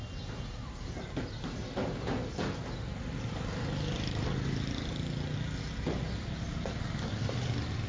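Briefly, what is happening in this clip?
Street traffic.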